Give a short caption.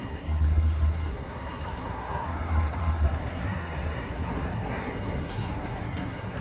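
Rotterdam tram, an Alstom Citadis, running past on its rails.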